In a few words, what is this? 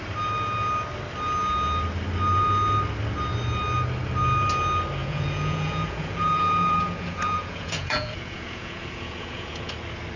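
backup alarm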